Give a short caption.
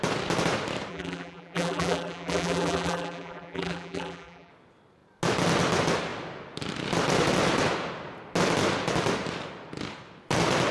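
Professional fireworks display.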